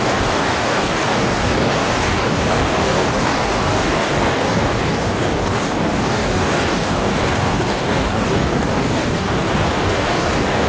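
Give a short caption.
Loud, steady wind noise on the microphone of a phone carried on a moving motorcycle, blended with the bike's running and road noise.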